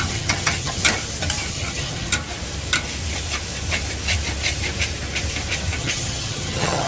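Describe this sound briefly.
Egg noodles and rice vermicelli sizzling and hissing in a hot wok as they are stir-fried. A steel ladle and spatula click and scrape against the wok many times, over a steady low rumble.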